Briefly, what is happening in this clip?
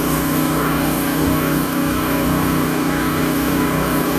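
Gas-engine pressure washer running steadily.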